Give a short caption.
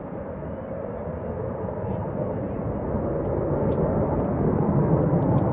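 B-2 Spirit stealth bomber's four turbofan jet engines passing overhead.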